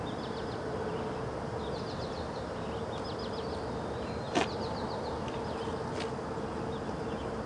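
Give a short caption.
Small birds calling.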